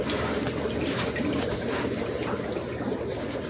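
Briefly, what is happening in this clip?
Steady bubbling and trickling of water from the running aquarium filtration in a room of fish tanks, over a low steady hum.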